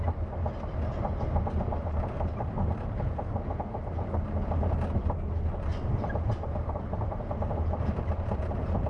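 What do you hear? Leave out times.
Running sound inside an Osaka 200 series New Tram, a rubber-tyred automated guideway train, cruising at steady speed: a steady low rumble with a steady hum and a few faint clicks.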